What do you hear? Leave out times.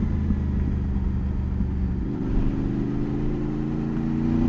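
Motorcycle engine under way, its pitch stepping and rising through the gears.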